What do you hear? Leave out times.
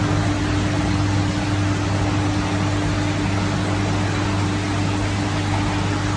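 Steady hum and even hiss of the cooling and aquarium equipment in an air-conditioned tank room, with a constant low drone and a faint steady tone that do not change.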